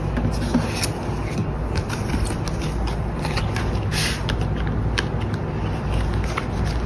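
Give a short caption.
Photocards being handled and slid into the clear plastic sleeves of a photocard binder: light rustling of card and plastic with many small scattered clicks and taps, over a steady low background hum.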